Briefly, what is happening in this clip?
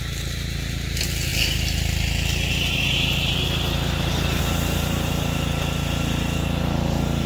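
An engine running with a steady low rumble that grows gradually louder.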